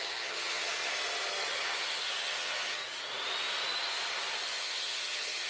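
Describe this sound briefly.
A power tool's motor runs with a high whine over a steady rushing noise.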